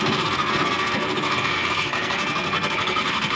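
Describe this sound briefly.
Power drill running under load, its large bit boring a hole through the truck's radiator core support.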